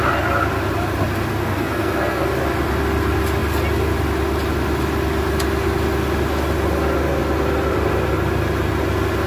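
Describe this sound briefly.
Heavy diesel engines of a Dynapac asphalt paver and a tipper lorry running in a steady low drone while the lorry's raised body tips asphalt into the paver's hopper.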